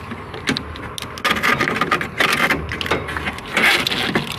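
Scratching, rustling and clicking of a car's wiring harness being handled and pushed through a gap in the front body panel, the noise coming in irregular bursts.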